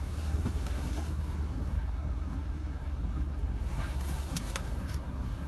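Infiniti FX/QX70 SUV engine idling steadily after being started by a Fortin remote starter, heard as a low hum inside the cabin. A few light clicks come about four to five seconds in.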